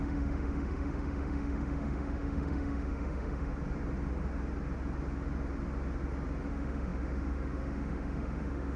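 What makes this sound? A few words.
car interior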